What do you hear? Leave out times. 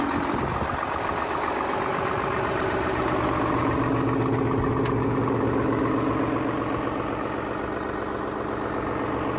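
Renault T430 truck's 11-litre six-cylinder diesel engine idling steadily, its level swelling and fading gently over the span.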